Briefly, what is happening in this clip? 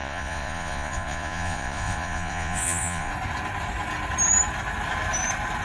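Train rolling by over a steady low rumble.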